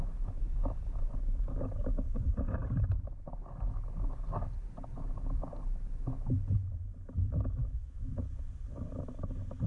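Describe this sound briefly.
Water sloshing and slapping against a stand-up paddleboard on a light chop, over a constant low rumble and irregular buffeting on the microphone.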